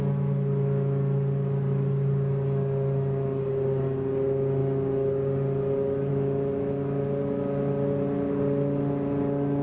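New Holland FR600 self-propelled forage harvester running under load while chopping a standing cereal crop, heard from inside the cab: a loud, steady mechanical drone with a fixed pitch that wavers only slightly.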